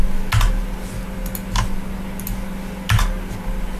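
A handful of separate keystrokes on a computer keyboard, spaced out rather than continuous typing, the loudest near the start and about three seconds in.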